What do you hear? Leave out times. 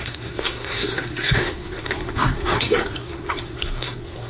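Close-miked eating: soft, irregular clicks, smacks and small crunches of chewing and biting food, over a faint steady hum.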